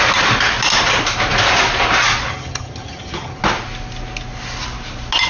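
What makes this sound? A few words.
spoon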